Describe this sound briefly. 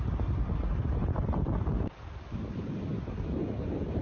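Wind buffeting a phone microphone with road rumble from a moving vehicle, a rough rushing noise that jumps or drops abruptly several times where the clips are cut together.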